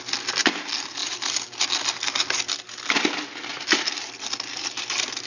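Many quarters clinking and clattering against each other in quick, irregular succession, as coins are poured or run through in bulk.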